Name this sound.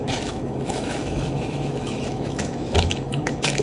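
room hum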